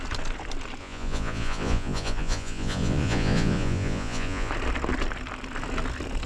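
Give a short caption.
Mountain bike being ridden over a rough trail: continuous tyre noise with many small clatters and knocks from the bike over the ground, and a low rumble of wind on the microphone.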